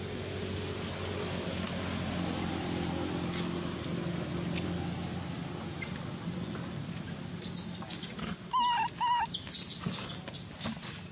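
Baby macaque giving two short, high squeaking calls about eight and a half seconds in, with small rustles and clicks around them. A low steady drone sits underneath in the first half and fades out.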